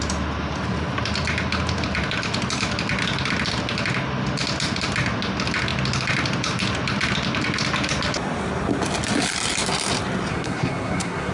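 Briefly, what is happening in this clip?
Typing on a keyboard: a quick, uneven run of soft key clicks.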